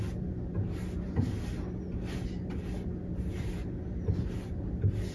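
Paintbrush stroking back and forth over a wooden cabinet face frame: a soft, scratchy swish about twice a second, with a few light knocks against the cabinet, over a steady low hum.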